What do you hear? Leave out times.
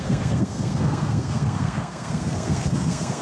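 Wind buffeting a handheld camera's microphone outdoors: an uneven low rumble that rises and falls.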